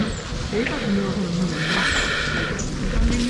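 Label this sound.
wind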